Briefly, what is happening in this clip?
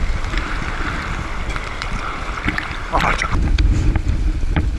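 Seawater splashing and sloshing right at a camera held at the waterline in the surf.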